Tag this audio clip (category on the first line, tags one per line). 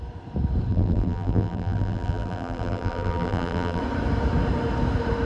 Sound effects > Vehicles
Tampere
field-recording
tram